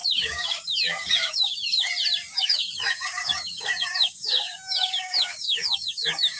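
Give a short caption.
Outdoor morning bird chorus: many birds chirping rapidly in short falling notes, with domestic chickens clucking among them.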